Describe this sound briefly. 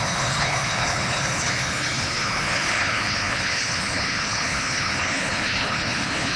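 Twin Pratt & Whitney JT15D turbofans of a Cessna Citation II running at taxi power: a steady high whine over a broad rush of engine noise.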